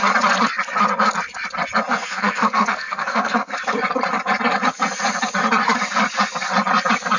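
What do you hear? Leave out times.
A flock of domestic ducks, mostly Indian Runners, quacking continuously while feeding, their bills dabbling in pans of wet feed with a steady stream of rapid clicks and slurps.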